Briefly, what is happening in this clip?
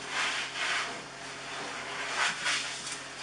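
Loaves and a wooden peel being worked at the mouth of a brick wood-fired bread oven.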